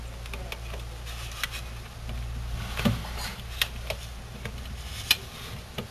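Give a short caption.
Irregular clicks, taps and knocks of a tamandua rummaging among plastic food tubs and wire shelves inside a fridge.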